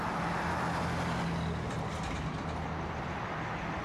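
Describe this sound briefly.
Car traffic on a street: engines running and cars driving past, with a steady hiss.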